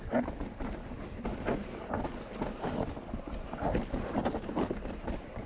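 Mountain bike clattering over a rough trail: rapid irregular knocks and rattles of the frame and parts over a steady low rumble.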